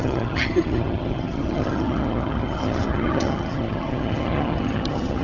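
A steady low rumble of outdoor background noise, growing slightly louder, with a few faint clicks.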